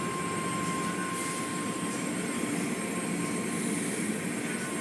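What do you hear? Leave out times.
Automatic car wash running, heard from inside the car: a steady mechanical rumble with a constant high whine, and water and brushes hitting the glass.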